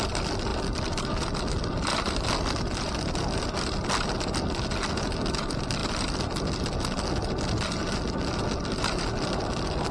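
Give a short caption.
Wind buffeting the microphone of a moving rider: a loud, steady rumble and hiss with no clear pitch.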